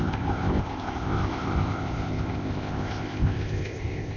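Small boat under way on a calm sea: water rushing and splashing along the hull and wake, over a steady low hum.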